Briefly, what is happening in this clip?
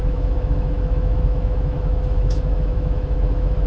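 Semi truck's diesel engine running inside the cab as the bobtail tractor coasts slowly: a steady low rumble with a steady hum on top.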